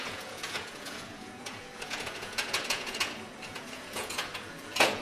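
Coin pusher arcade machine running: metal coins clicking and clinking against each other on the moving pusher shelves, irregular all through, with a thicker run of clinks near the end.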